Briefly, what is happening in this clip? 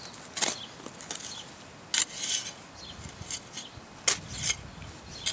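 Blade of a Cold Steel Spetsnaz shovel chopping into hard, dry soil.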